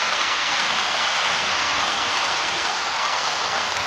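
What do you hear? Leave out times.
A model railway train running along the layout track, heard as a steady, even hiss with no distinct clicks or changes.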